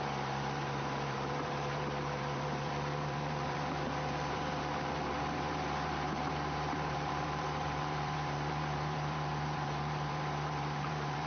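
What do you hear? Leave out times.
Miniature railway locomotive's engine running steadily at an unchanging pitch.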